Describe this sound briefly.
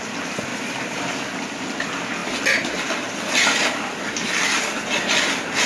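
Long flat metal spatula scraping and clacking against the side of a large aluminium pot as coriander and mint are stirred into the masala gravy.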